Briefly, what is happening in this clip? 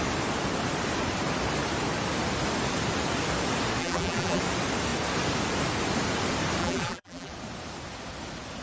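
Snowmelt river rushing over a waterfall and white-water rapids: a steady, loud rush of water.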